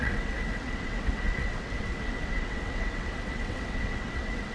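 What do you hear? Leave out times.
Low wind rumble buffeting the action-camera microphone, over a steady high-pitched whine from the handheld gimbal's motors.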